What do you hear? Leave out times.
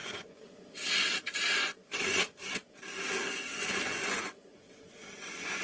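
A wood lathe turns a bowl blank while a gouge cuts the outside. The cutting noise stops and starts many times.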